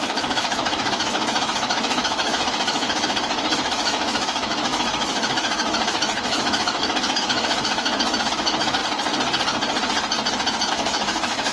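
Hand-cranked 1908 35mm film projector running, its mechanism giving a rapid, even ticking as the film is cranked through.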